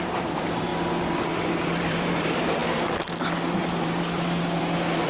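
Steady rushing of the sea against shore rocks and wind on the microphone, over a constant low motor hum, with a single short knock about two and a half seconds in.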